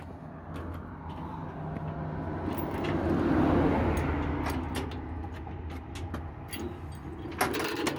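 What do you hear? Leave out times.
Metal clinks and rattles of steel trailer tie-down chain being handled.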